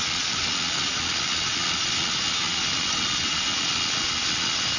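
Jet engine on a show fire truck running steadily, a loud even rush with a high, steady turbine whine, its flame jet off.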